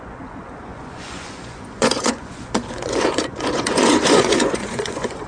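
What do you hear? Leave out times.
Die-cast metal toy cars knocking and clattering against each other and a plastic tub as they are handled: two sharp clicks.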